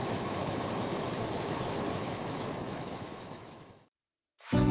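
Plasma torch cutting steel plate: a steady, loud hiss of the arc and gas jet that fades out about four seconds in.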